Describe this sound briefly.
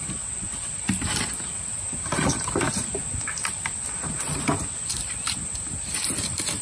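Split, charred pieces of wood being laid across a smoking earth-oven pit, knocking and clattering against each other in scattered bursts, with a thin steady high tone underneath.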